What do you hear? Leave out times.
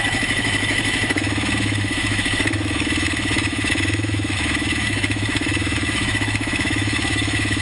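Kawasaki KLR dual-sport motorcycle's single-cylinder engine running steadily at an even pitch, without revving, close to the fork-mounted microphone.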